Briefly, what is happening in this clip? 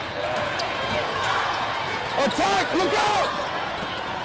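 A basketball bouncing on a hardwood court during a game, with sharp bounces at irregular intervals, over the steady chatter of a crowd echoing in a large hall.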